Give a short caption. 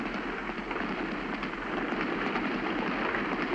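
Fireworks display.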